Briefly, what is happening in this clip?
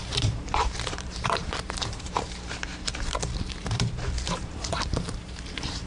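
Vinyl electrical tape being unwound and peeled off a rifle stock and handled, giving a run of irregular crinkles and crackles. The tape held the barreled action in the stock while the epoxy bedding cured.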